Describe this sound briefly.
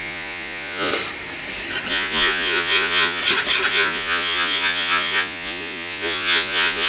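Wire whisk beating chopped parsley into a thickened white sauce in a saucepan.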